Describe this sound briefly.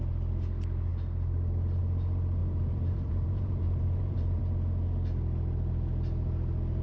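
Kubota side-by-side utility vehicle's engine running steadily at low speed, heard from inside the cab as a loud, deep drone.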